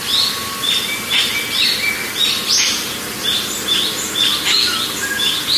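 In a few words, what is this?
bird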